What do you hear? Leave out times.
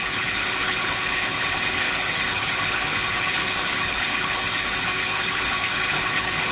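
Metal lathe running steadily, a carbide tool taking a light finishing cut across the workpiece's shoulder under power cross feed: an even gear whine over cutting noise.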